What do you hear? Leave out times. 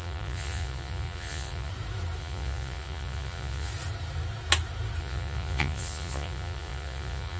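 A steady low rumble, with a few light clicks and taps of kitchenware.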